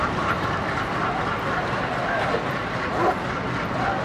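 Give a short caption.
A diesel locomotive runs steadily at a station platform, mixed with crowd voices.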